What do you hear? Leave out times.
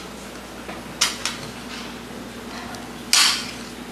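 Knife blade knocking against a ceramic plate while dicing aloe vera gel.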